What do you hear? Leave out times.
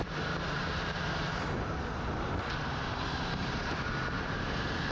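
Snowmobile engine running steadily at riding speed.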